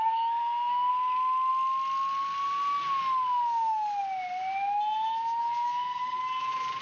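Ambulance siren wailing loudly. Its tone rises slowly for about three seconds, falls more quickly for about a second and a half, then starts to rise again.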